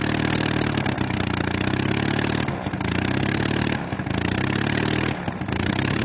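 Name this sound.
aircraft engine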